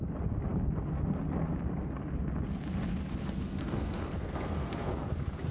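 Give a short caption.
Fat tyres of an electric scooter and its towed trailer rolling over packed snow, a steady rumbling noise with wind on the microphone.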